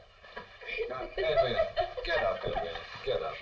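Voices talking: film dialogue that the recogniser did not write down.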